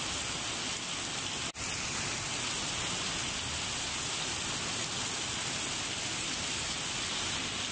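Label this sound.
rain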